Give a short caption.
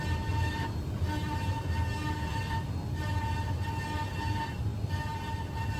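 Multi-spindle CNC wood router, a row of 32 spindles, cutting a row of rotating wooden chair-leg blanks.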